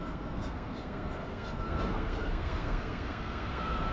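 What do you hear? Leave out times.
Wind buffeting the microphone of a camera carried outdoors while walking, a steady rumble throughout, with a thin steady high-pitched tone running under it.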